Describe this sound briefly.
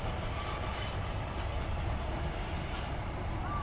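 Single-car diesel railcar of the Hitachinaka Seaside Railway approaching slowly along the track: a steady low engine and wheel rumble, with a few brief high hissing squeals from the wheels on the rails.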